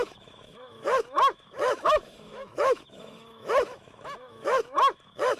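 A dog barking repeatedly, about a dozen short, sharp barks, often in quick pairs, around two a second.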